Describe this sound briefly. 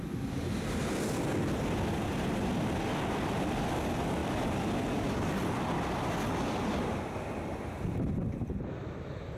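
Shinkansen bullet train passing at high speed.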